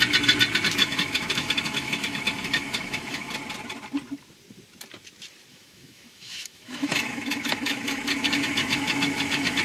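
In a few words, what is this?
outboard motor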